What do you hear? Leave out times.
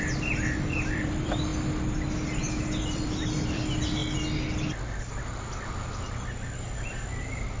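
Outdoor ambience of small songbirds chirping and singing over a steady background noise, with a steady high thin tone throughout.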